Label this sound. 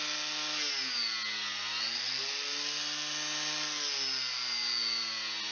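angle grinder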